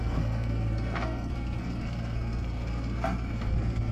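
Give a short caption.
Diesel engines of a JCB 3DX backhoe loader and a John Deere tractor running steadily, the tractor idling while the backhoe works, with a low hum. There are a few short sharp knocks as the bucket dumps soil into the tractor's trolley.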